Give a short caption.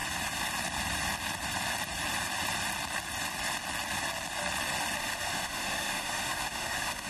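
Heavy rain falling on trees: a steady, even hiss.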